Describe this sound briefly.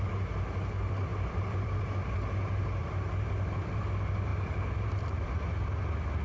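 The last tank wagons of a freight train roll past. After a brief quieter gap, a DD51 diesel-hydraulic locomotive double-headed with a DF200 diesel-electric comes in and passes close by. Their diesel engines run loudly as a deep steady rumble with a steady whine above it.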